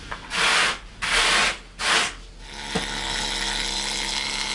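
Three short hissing bursts, about half a second each, followed by a steady faint hum.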